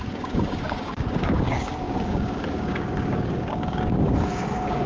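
Wind buffeting the microphone, an uneven low rumble that swells now and then, with a faint steady whine coming in about two seconds in.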